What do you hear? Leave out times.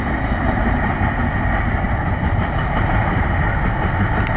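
Low rumble of a freight train's last cars rolling away down the track, mixed with wind buffeting the microphone.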